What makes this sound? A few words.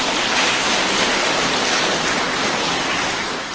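applause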